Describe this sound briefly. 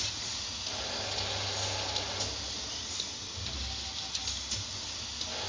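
Saw-blade polishing machine running: rotating wire brushes scrub steel circular saw blades on turning tables with a steady hiss over a low hum.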